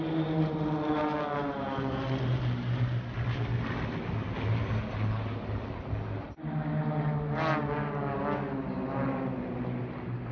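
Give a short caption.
A formation of small aerobatic propeller planes droning overhead, their engine pitch dropping as they fly past.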